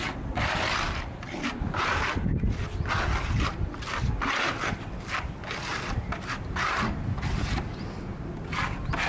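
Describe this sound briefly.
Hand trowels scraping and spreading grey waterproofing paste over concrete roof tiles.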